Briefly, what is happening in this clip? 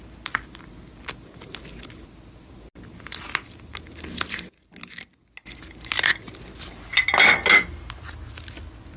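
Pink slime being handled by hand: pulled out of plastic containers, stretched and folded, with scattered sticky crackles, pops and tearing sounds.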